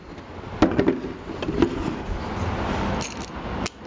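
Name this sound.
cordless drill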